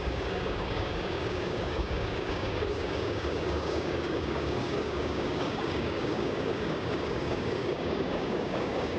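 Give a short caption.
Norfolk Southern manifest freight train passing close by. Its three GE diesel locomotives, a D9-44CW, an ET44AC and an ES44AC, come up and go by first.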